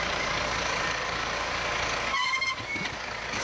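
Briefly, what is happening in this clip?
Massey Ferguson 5711 tractor's four-cylinder diesel running steadily as the tractor drives across the field with its front loader.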